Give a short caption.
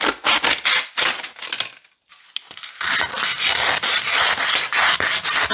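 Sandpaper rubbed by hand back and forth over a rusty steel hammer head, in bouts of scraping strokes with short pauses between them.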